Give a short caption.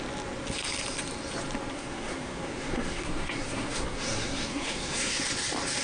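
A person chewing a mouthful of fried chicken close to the microphone, with clusters of short crunchy clicks.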